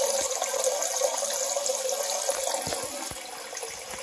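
Water running from a Tushy bidet's nozzle-wash setting and splashing down into the toilet bowl, a steady rush that eases slightly near the end. A few soft low knocks are heard along with it.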